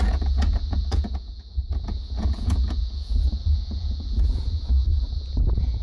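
Plastic Lego pieces clicking and rattling as hands handle a built model, lifting a hinged panel and fitting pieces into place, with many short clicks over a low rumble of handling noise.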